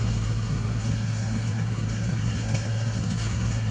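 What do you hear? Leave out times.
SANY SY75 mini excavator's diesel engine running steadily under load as the machine works.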